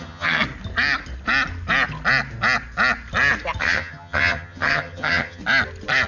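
Domestic duck quacking over and over in a steady rhythm, about two to three short quacks a second.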